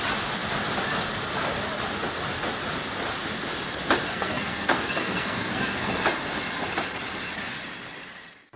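Departing Ol49 steam train: steam hissing loudly around the locomotive and coaches as they roll past, with a few sharp clicks of wheels crossing rail joints. The sound fades and then cuts off abruptly to a much quieter steady background near the end.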